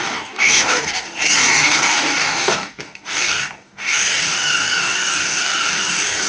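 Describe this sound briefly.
1/16-scale RC Toyota Land Cruiser 80's small electric motor and gear train whining as it drives, the pitch rising and falling with the throttle and stopping and restarting many times.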